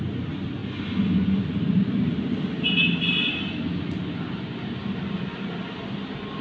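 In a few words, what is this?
traffic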